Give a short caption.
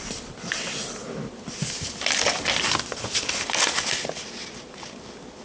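A sheet of paper being folded by hand on a wooden table: irregular rustling, sliding and sharp creasing sounds.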